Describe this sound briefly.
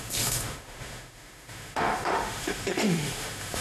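Crockery clinking and knocking as a serving dish is taken out at a kitchen sink, with water dripping and splashing.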